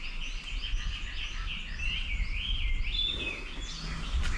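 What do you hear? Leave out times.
A flock of small birds chirping and twittering without a break, many short repeated notes overlapping, over a low steady rumble.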